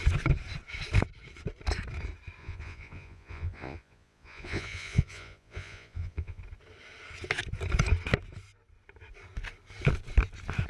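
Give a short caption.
Handling noise on an action camera: irregular rubbing, scraping and knocks as it is grabbed and moved about.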